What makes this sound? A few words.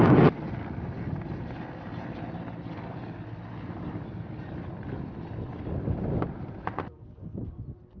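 helicopter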